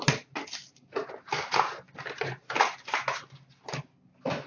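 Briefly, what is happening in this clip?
A cardboard box of hockey card packs being handled and opened by hand: irregular rustles, taps and crinkles of cardboard and pack wrappers.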